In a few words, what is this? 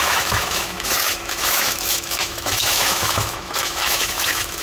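bubble wrap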